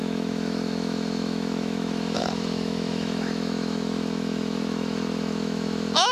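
2010 Yamaha WR250R's 250 cc single-cylinder engine running at a steady cruise on the road. The engine note holds one pitch with no revving, over a steady rush of road and wind noise.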